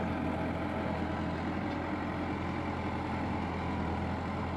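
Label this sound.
tractor engine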